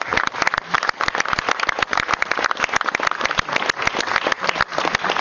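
Audience applauding, with many hands clapping densely.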